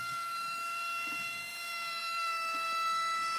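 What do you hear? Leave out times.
Electric plunge router running with a high whine as its bit routs the edge of a pine tabletop, the pitch sagging a little under load and rising as it comes free. The whine stops and restarts abruptly a few times.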